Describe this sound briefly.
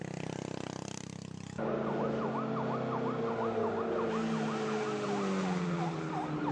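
A racing kart's engine running hard as it passes on the climb.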